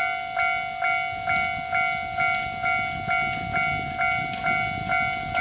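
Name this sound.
crossing bell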